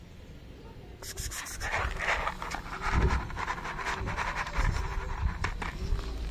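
A paper plate of dry cat food is set down and pushed over gravelly dirt, making scraping and rustling with many small clicks of grit and kibble. It starts about a second in.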